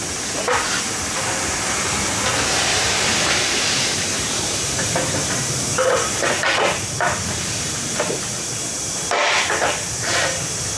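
A handful of light metal knocks and clinks, some with a brief ring, as aluminium door profiles are tapped and handled, over a steady hissing machine noise. The sharpest knock comes about nine seconds in.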